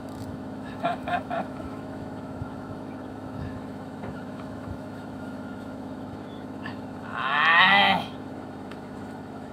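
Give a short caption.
Steady low hum of a fishing boat's engine.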